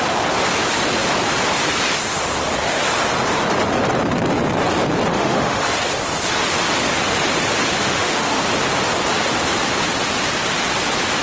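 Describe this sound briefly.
Bura, the katabatic north-easterly wind of the Adriatic coast, blowing at storm strength straight into the microphone: a loud, continuous rush of wind noise with buffeting.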